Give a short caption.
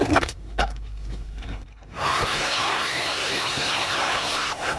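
Plastic makeup items (palettes, pencils, packets of false lashes) being lifted out of a drawer by hand, with many small clicks, knocks and rustles.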